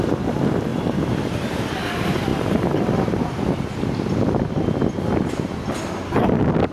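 Hong Kong double-decker tram running on its street rails, its steel wheels rumbling and clacking over the track crossings and joints of a junction, with a louder clatter about six seconds in. Wind buffets the microphone throughout.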